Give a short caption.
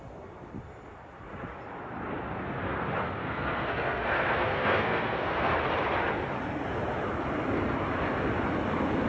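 Jet engines of a close formation of Frecce Tricolori Aermacchi MB-339 jets flying past in a display.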